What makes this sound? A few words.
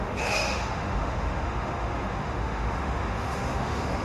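breathing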